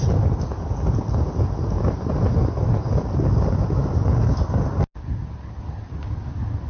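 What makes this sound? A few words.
campfire stove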